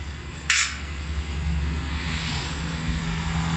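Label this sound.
engine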